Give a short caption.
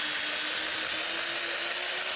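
Corded WORX electric chainsaw with a freshly sharpened chain, running and cutting through a log, its motor pitch sagging and recovering as the chain bites.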